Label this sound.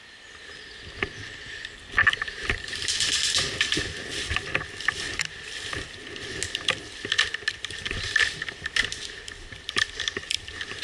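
airsoft gun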